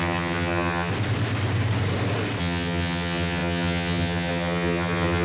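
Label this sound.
freight train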